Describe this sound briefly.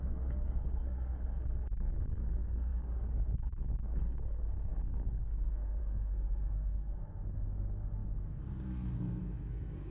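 Steady road and engine noise heard from inside a car's cabin as it drives along a wet highway in the rain.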